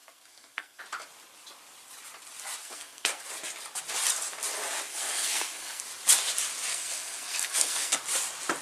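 Plastic and foam packaging rustling as a bicycle is unwrapped and lifted out of its cardboard box, with scattered light clicks and knocks from handling the bike.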